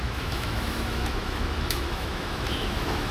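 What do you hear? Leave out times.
Steady low rumble of background noise, with a few faint sharp clicks scattered through it.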